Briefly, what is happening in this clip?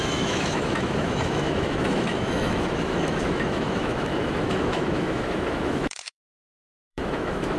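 New York City Subway 7 train pulling out of a station.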